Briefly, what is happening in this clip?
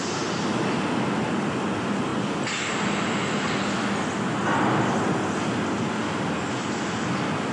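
Steady loud din of an asbestos cement sheet production line running.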